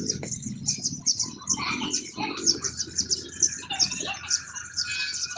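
Birds chirping: a rapid series of short, high-pitched chirps repeated two or three times a second, with a faint low sound beneath in the first half.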